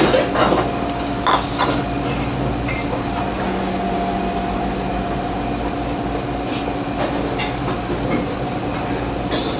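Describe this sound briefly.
Metal cookware and utensils clanking in a busy stall kitchen over a steady background hum.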